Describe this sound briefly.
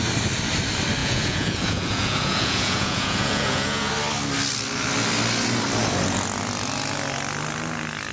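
A pack of off-road and adventure motorcycles revving and accelerating together on sand.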